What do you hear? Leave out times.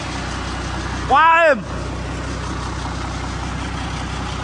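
Isuzu 6WF1 inline-six diesel running on a test stand.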